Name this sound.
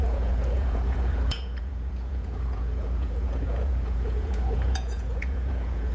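cutlery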